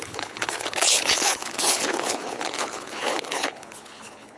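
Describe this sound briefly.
Biscuits being crushed and broken up by hand: a dense, irregular run of crunching and crackling.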